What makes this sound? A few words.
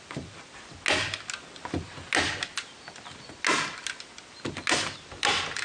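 axe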